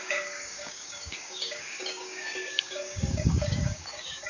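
Bells worn by grazing livestock ringing now and then, thin clear tones that come and go. A low rumble on the microphone about three seconds in.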